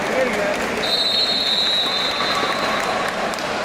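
Referee's whistle blown in one long steady blast of about two and a half seconds, starting about a second in, over the chatter of a crowd of spectators.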